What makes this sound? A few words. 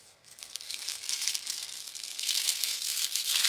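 packaging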